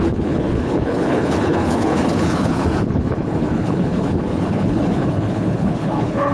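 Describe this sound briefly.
Vintage Belgian coast tram running close past on its rails, a steady rumble of wheels and running gear with some rail clatter.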